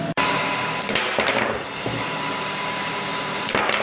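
Sharp clicks and knocks of small hard parts being handled on a workbench, a few about a second in and a cluster near the end, over a faint steady hum.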